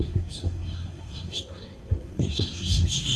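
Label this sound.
finch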